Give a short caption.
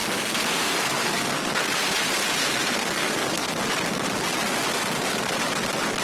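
Drifter ultralight aircraft in flight: the engine running steadily under loud wind rush on the microphone.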